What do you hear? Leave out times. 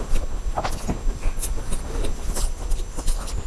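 Close-miked chewing and biting of soft, flaky pastries: irregular crumbly crackles and wet mouth clicks over a steady low hum.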